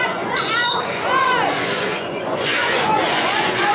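Several spectators' and sideline voices calling out and talking over one another, with no clear words.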